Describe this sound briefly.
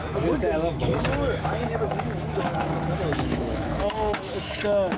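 Skateboard wheels rolling on concrete, with several sharp clacks of boards striking the ground, under people talking.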